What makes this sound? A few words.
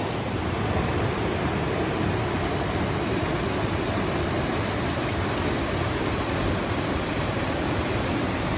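creek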